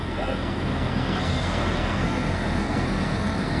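Fire truck engine running steadily close by, a constant low drone with a broad rushing noise over it.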